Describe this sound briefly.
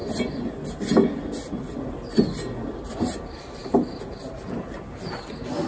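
A weathered tree stump being handled and pressed onto a metal lathe's centre: irregular wooden knocks and scrapes.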